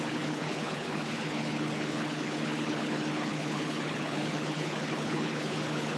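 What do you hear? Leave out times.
Steady drone of running machinery: a constant airy rush over a low hum made of several steady tones.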